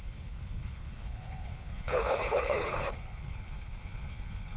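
Aviation-band radio receiver: a brief, garbled transmission about two seconds in, over a steady low rumble of static, with faint steady whistle tones around it.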